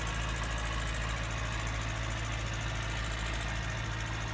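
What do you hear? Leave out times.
Perkins diesel engine of a 1986 Bombardier tracked swamp buggy running steadily at idle.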